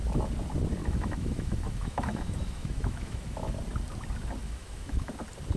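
Kayak being paddled: water splashing and lapping at the hull in irregular small splashes, over a steady low rumble of wind on the microphone.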